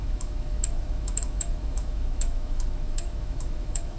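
Small cheap 12-volt relay with its case removed, clicking repeatedly as its armature pulls in and releases, a sharp tick about twice a second. The coil and contacts are working.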